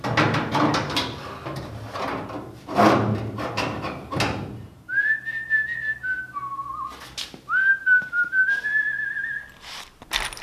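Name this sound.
whistling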